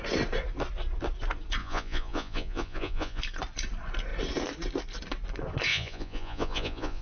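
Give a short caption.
Whole shrimp being peeled and pulled apart by hand and bitten at, close to a clip-on microphone: a dense run of small shell crackles and clicks with a few louder crunches.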